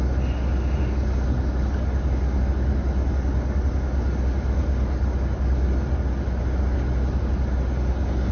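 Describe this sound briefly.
Steady low rumble of a car's engine and tyres on the road, heard inside the cabin through a dashboard drive recorder.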